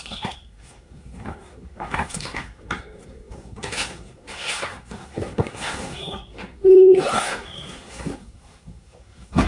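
A pet bird chirping and squawking several times, loudest with a rising squawk about six and a half seconds in. Under it are rustling and handling noises, with a sharp knock about nine and a half seconds in.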